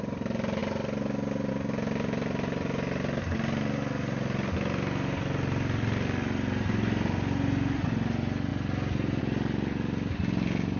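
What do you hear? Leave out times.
Cub Cadet lawn tractor's small petrol engine running steadily as the tractor drives.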